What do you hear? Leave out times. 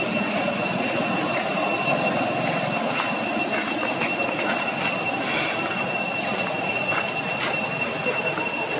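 Steady outdoor ambience: a constant high-pitched whine over a low murmur that carries faint voices.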